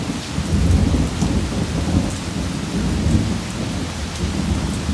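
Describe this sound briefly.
Steady rain falling, with thunder rumbling on and off.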